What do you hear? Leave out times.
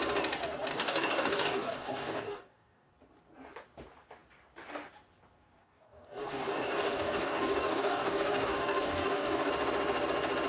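Household electric sewing machine stitching a seam.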